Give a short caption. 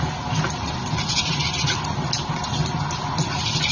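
A cat's teeth being brushed.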